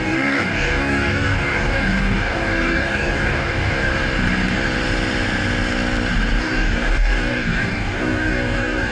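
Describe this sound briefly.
Honda CRF150R dirt bike's four-stroke single-cylinder engine running under the rider's throttle.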